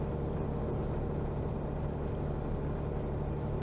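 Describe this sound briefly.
Peterbilt 379's Caterpillar C15 diesel engine running steadily at highway cruise, a constant drone mixed with tyre and road noise, heard from inside the cab.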